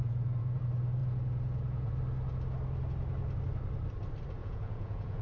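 Semi truck's diesel engine heard from inside the cab while driving slowly, a steady low drone that eases off about four seconds in as the truck slows for a turn.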